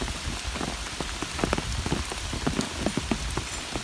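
Rain falling steadily, with many close individual raindrops striking irregularly, several a second.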